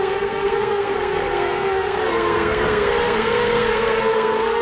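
FPV racing quadcopter's brushless motors and propellers whining in flight, recorded by the onboard camera: a loud whine of several close pitches that shift and wobble about two seconds in as the throttle changes.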